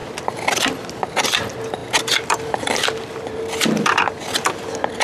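Kizlyar Kalibr combat dagger shaving a wooden stick: a run of short, sharp cutting strokes, about two a second. It is a check of how the edge still cuts wood after penetration tests.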